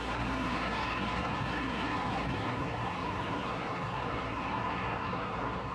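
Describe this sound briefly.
Loram rail grinder train passing close: a loud, steady mechanical din of its engines, motors and wheels on the rail.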